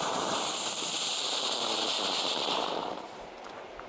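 A small ground fountain firework spraying sparks with a steady hiss that starts suddenly and dies out about three seconds in.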